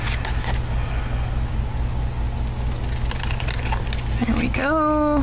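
Large scissors snipping through paper and card in two short runs of cuts, one near the start and one a little past the middle. A brief hummed voice sound comes near the end.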